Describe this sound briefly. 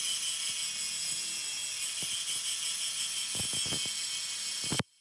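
AEG angle grinder with an abrasive disc grinding down a weld bead on steel: a steady high whine and hiss with frequent sharp scratchy clicks.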